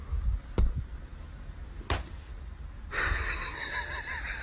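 Two sharp slaps about a second apart, then a steady hiss with a faint wavering squeak.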